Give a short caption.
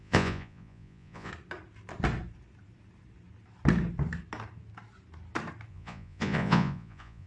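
Sony CFS-B55 radio cassette recorder's plastic casing and carrying handle knocking and clicking as it is handled and turned over.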